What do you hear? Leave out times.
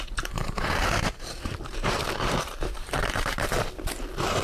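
Biting and chewing a slab of frozen pink ice cake: a steady run of crackling crunches as the ice breaks between the teeth.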